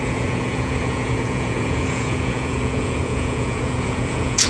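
Steady low mechanical hum of ventilation, with one short sharp click near the end.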